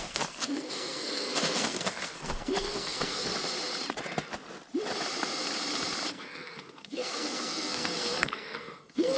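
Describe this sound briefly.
A man blowing up an inflatable camping sleeping pad by mouth.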